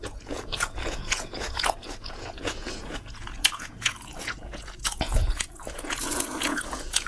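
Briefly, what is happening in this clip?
A person chewing and biting food close to a lavalier microphone, with frequent irregular crunches throughout.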